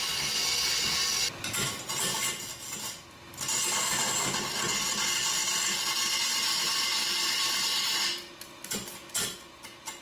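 Turning tool cutting into a large log spinning on a belt-driven wood lathe, a steady scraping hiss as chips are peeled off. The cut drops away twice, for a second or two each time.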